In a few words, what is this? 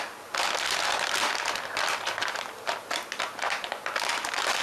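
plastic bag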